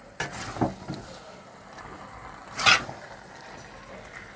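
A perforated metal slotted spoon stirring chicken pieces through a thick masala in a pan, with a few scraping strokes against the pan, the loudest about three seconds in, over a low sizzle of frying.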